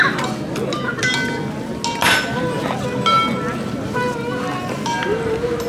Lithuania, Kernave, Festival of Experimental Archaeology
18th International Festival of Experimental Archaeology „DAYS OF LIVE ARCHAEOLOGY IN KERNAVĖ“, walk through the site